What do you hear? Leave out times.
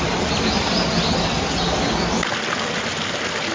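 Small birds chirping and calling over the steady rush of flowing water.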